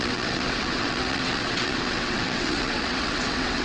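A steady mechanical hum with a hiss, like a running fan or air-conditioning unit, with one faint click a little under two seconds in.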